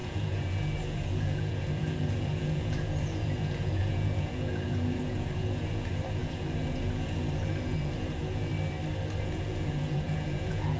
Peterborough, UK - Rain through drone of metal pillar
Recorded on a Mix Pre-3 and pair of stereo DPA 4060s. L and R mics inserted into holes in metal pillar.
England, United Kingdom, 28 February 2020